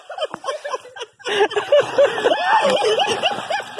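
A person laughing in a quick run of short rhythmic pulses, about three a second, with a brief pause a little over a second in.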